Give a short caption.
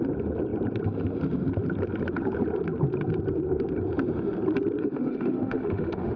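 Muffled underwater noise picked up by a submerged camera: a steady low rumble of moving water with fine crackling throughout.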